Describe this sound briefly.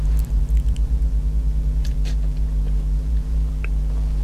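Small parts being handled and fitted into an RC car's plastic front hub carrier: faint scattered clicks and ticks.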